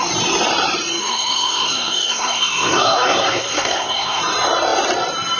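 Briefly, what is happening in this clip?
Electric hand mixer running steadily, its twin wire beaters churning thick custard cake batter in an enamel bowl.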